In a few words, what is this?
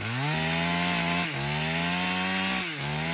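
chainsaw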